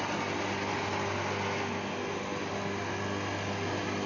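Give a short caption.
Transformer oil filtration machine running, its electric motors and pumps giving a steady low hum under a whirring mechanical noise as it filters transformer oil.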